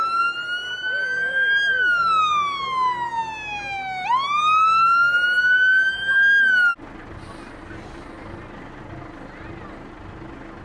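An emergency-vehicle siren wailing: a slow rise, a long fall and a second rise, cutting off suddenly about six and a half seconds in. After it, a steady low engine hum under street noise.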